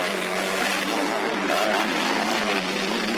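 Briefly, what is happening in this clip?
Several modified underbone motorcycles racing on a dirt grasstrack, their engines revving with pitch climbing and falling as they accelerate and back off.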